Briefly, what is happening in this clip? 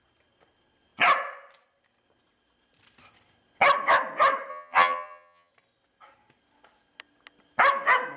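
Large black dog barking repeatedly at a turtle, in short runs of one to four barks with pauses between.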